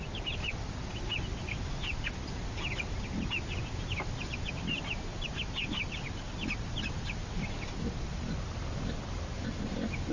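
Young Cornish Cross broiler chicks peeping faintly: a steady scatter of short, high peeps.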